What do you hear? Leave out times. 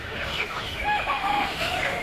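A large flock of free-range local chickens clucking and calling, many short overlapping calls at once.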